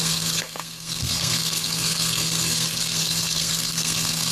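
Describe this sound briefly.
Pork loin steaks sizzling as they fry in hot oil in a pot, a steady hiss of spattering fat over a steady low hum.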